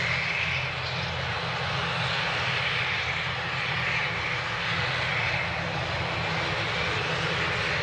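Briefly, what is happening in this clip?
ATR 72-600 twin turboprop engines (Pratt & Whitney PW127) running as the aircraft taxis on the runway: a steady low propeller hum under a wavering whine-and-hiss.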